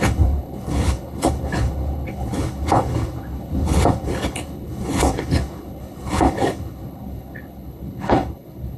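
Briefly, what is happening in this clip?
Kitchen knife chopping a peeled loofah into chunks on a wooden cutting board.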